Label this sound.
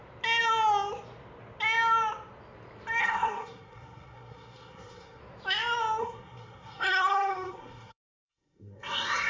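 cat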